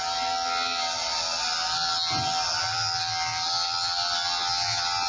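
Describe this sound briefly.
Electric hair clippers switching on and running with a steady buzz while shaving a man's head, the pitch dipping briefly now and then.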